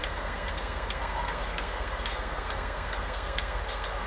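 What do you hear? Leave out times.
Diesel locomotive and ballast-cleaning work train crawling along: a steady low engine rumble with an even run of sharp ticks over it.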